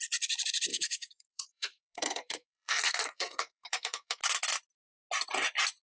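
Cordless drill driving a screw into a steel frame, a fast, evenly pulsed run lasting a bit under two seconds. It is followed by a string of short metal clicks and scrapes as the bicycle-chain vise is handled, its sprocketed jaw moving along the chains.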